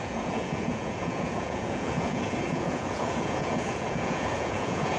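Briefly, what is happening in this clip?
Indian Railways WAP-7 electric locomotive and its passenger coaches passing at speed, wheels rumbling and clacking over the rail joints.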